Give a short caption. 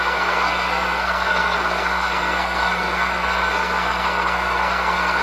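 An audience applauding.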